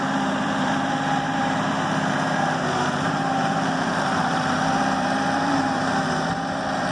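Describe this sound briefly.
Kioti NX6010 compact tractor's diesel engine running steadily while its front loader works a pile of dirt.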